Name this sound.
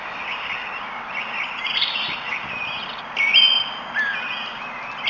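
bird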